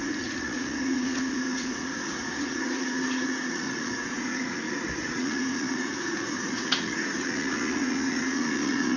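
Steady electrical hum of powered plant equipment, a sign that the building still has power, with a few faint clicks from footsteps.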